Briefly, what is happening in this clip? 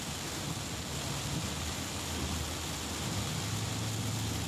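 Heavy rain falling on a moving car, heard from inside the cabin, with the hiss of tyres on the wet highway. A low hum from the car runs underneath, swelling and fading.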